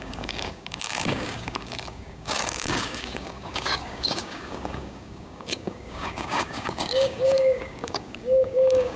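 Flint being knapped into a Clovis point: irregular scratching and crunching strokes with sharp clicks as small flakes come off the stone. From about six and a half seconds in, a dove coos repeatedly.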